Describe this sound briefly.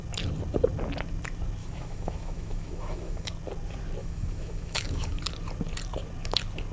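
Close-miked mouth sounds of eating soft khichuri and fried fritters by hand: a steady run of wet clicks and smacks of chewing.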